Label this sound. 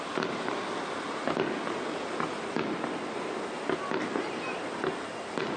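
fireworks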